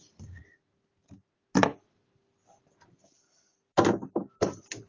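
Handling knocks as small plastic toy figurines are picked up and set down close to the microphone: one sharp knock about two seconds in and a quick run of several knocks near the end.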